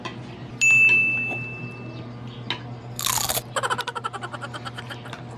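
A single bright ding about half a second in that rings and fades, then a short rustle and a quick run of crackles, over a steady low hum.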